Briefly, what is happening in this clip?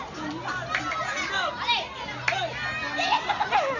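A crowd of children chattering and shouting over one another.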